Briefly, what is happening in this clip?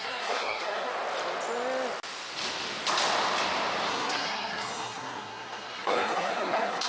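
BMX riding on skatepark ramps: a loud, even noise of tyres rolling, with thuds of landings and people's voices.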